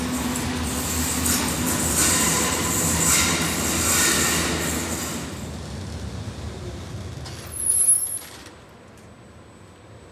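Berlin U-Bahn small-profile train pulling out of a station, its wheels rolling and squealing on the curved track, the sound fading as it draws away. A short, sharp high-pitched burst comes about 7.5 seconds in, then only a quiet steady background.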